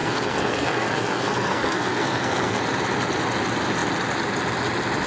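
Tomato-sauced ground tofu and vegetables simmering in a frying pan: a steady sizzling hiss with fine crackles.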